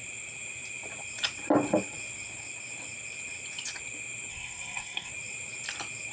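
Steady chirring of crickets and other night insects. A brief loud sound comes about one and a half seconds in, with a smaller one just after.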